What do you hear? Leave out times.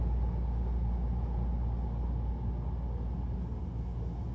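Hankyu Takarazuka Line electric train heard from inside the car while running: a steady low rumble of wheels on rail.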